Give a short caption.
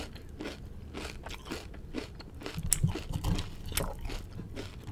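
Someone chewing crunchy food.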